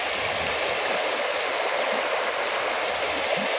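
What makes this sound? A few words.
stream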